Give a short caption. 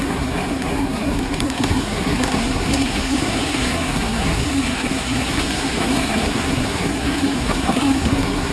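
Steady rumble of a mountain bike being ridden at race pace: tyres rolling over the trail and wind buffeting the microphone, with no letup.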